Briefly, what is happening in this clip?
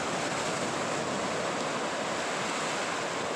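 Steady rush of surf breaking and washing up a sandy beach.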